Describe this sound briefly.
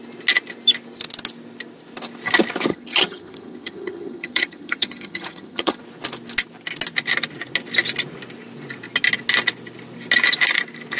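Scattered light metallic clinks and taps of hand tools against the compressor's pressure switch and its valve fitting as the switch is worked loose.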